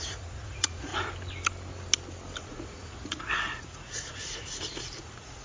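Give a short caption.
Close-up eating sounds as langsat fruit is peeled and eaten: about a dozen sharp smacks and clicks scattered irregularly, with a few short breathy mouth sounds between them, over a steady low hum.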